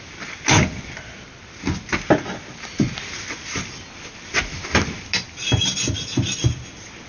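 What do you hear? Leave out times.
A board being cut by hand along a marked line: rasping, scraping strokes of a blade in short bursts, with knocks and handling clatter in between.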